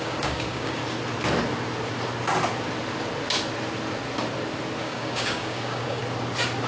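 A steady low machine hum with a string of sharp knocks about a second apart, the loudest one and a half and two and a half seconds in.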